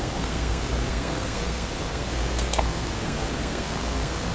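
Steady low hum and hiss of the room and microphone, with a few faint clicks about two and a half seconds in and again near the end.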